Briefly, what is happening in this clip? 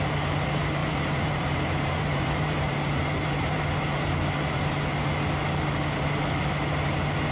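Steady cockpit noise of a jet aircraft in cruise at high altitude: an unbroken rush of air with a constant low hum and a thin high whine over it.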